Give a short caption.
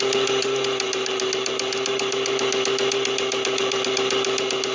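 Dux elkino 900 children's film projector running: a steady motor hum with a fast, even ticking from the film transport.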